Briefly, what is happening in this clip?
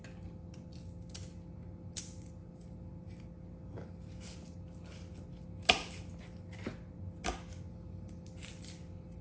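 Garlic cloves being prepared by hand in a kitchen: irregular sharp clicks and taps, a handful of them louder, over a steady low hum.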